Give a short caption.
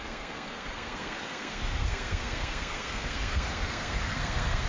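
Steady rush of a waterfall.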